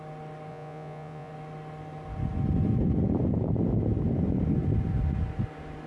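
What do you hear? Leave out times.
Small portable evaporative air cooler's fan running with a steady whirring hum made of several constant tones.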